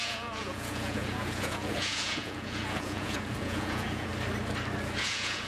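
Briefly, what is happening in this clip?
Clothing and plastic bags rustling and crinkling as they are hurriedly stuffed into a duffel bag, in four short bursts, over a steady low hum and faint voices.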